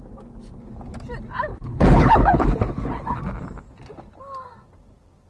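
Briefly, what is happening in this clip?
A truck loaded high with sugarcane topples over with a sudden loud crash, with people shouting.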